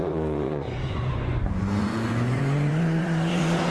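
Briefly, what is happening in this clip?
A series of performance cars, among them a Mercedes-AMG A45 and Subaru WRX STIs, accelerating hard one after another as they pass, each engine note climbing in pitch as it revs up.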